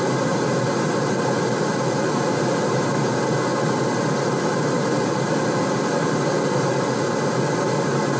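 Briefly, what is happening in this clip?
Steady white noise: an even, unchanging rushing hiss, heaviest in the low-middle range and duller higher up.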